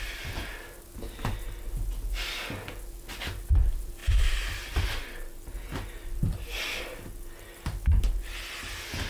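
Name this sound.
breathing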